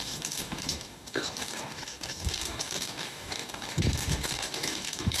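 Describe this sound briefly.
Panini Mega Cracks trading card pack wrapper crinkling and tearing as hands pull it open.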